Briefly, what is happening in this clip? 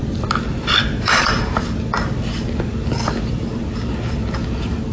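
Close-up eating sounds: spaghetti with manioc flour being chewed.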